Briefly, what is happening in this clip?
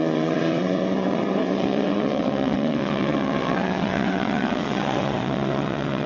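Several racing sport-bike engines revving hard together, their overlapping notes sweeping up and down in pitch as the pack accelerates and passes.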